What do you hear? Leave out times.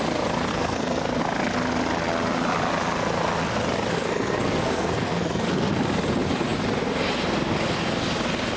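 Police helicopter's turbine engine and rotor running steadily and loudly.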